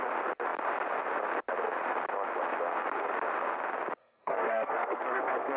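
Aviation radio chatter: a pilot's voice over the aircraft radio, thin and narrow, making a position report on the common traffic frequency. It cuts out very briefly twice, then drops out for a moment near the end before the voice comes back.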